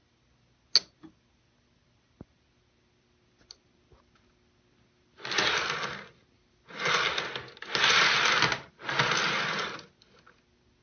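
Lionel postwar 2555 tank car's metal wheels rolling on three-rail tubular track as it is pushed back and forth by hand, four rumbling runs of about a second each. A single sharp click comes about half a second in, over a faint steady hum.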